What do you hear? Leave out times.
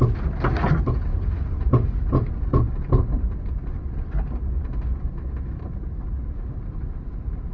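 Vehicle driving slowly over a rutted dirt road, heard from inside the cabin: a steady low engine and road rumble with frequent knocks and rattles as the body jolts over the ruts.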